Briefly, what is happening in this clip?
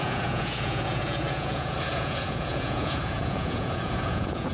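VIA Rail passenger train passing at track side: a diesel locomotive's steady drone with the rolling rumble of the coaches. Heavy wind buffets the microphone throughout.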